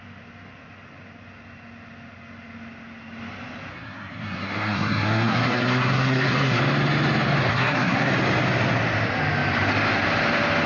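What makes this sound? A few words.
dump truck engine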